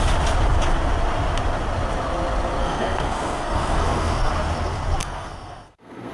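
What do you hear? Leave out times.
City bus interior, with the engine and road noise running as a steady low rumble under a hiss.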